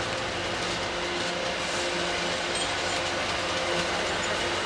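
MBTA commuter rail train passing at speed: the steady noise of its wheels on the rails, with a steady hum beneath it.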